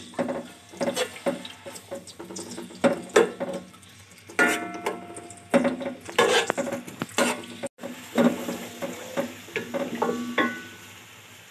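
A spoon stirs garlic paste frying in hot oil in a metal pot, scraping and knocking irregularly against the pot so it rings briefly at times, over a light sizzle.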